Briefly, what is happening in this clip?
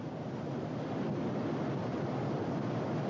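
Ocean surf: heavy waves breaking in a continuous rushing wash.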